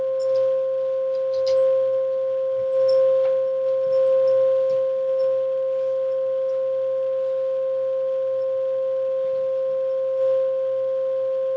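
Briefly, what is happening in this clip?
A steady 528 Hz tone, the 'solfeggio' frequency used for energy healing, held without a break, with a fainter overtone an octave higher. Faint soft clicks come now and then.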